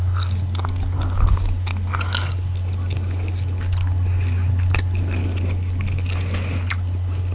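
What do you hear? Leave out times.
Close-miked gum chewing: soft wet mouth clicks and smacks at irregular intervals, over a steady low hum.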